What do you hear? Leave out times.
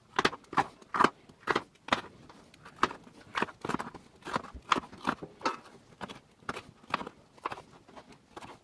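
Chef's knife chopping a red bell pepper on a plastic cutting board.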